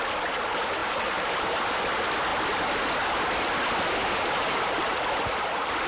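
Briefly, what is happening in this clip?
Pool water features running: a steady, loud rush of falling water.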